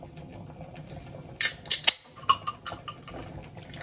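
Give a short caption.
A metal spoon clinks against a ceramic bowl several times while mixing diced raw beef.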